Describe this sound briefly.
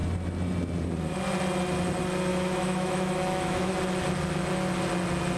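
DJI Phantom quadcopter's motors and propellers buzzing in flight, recorded from the camera on the drone itself. The buzz is steady, with its pitch sliding up and down several times as the throttle changes.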